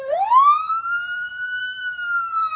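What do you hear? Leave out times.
Police-siren wail from a sound unit, played through a small cylindrical portable speaker. The pitch sweeps up quickly.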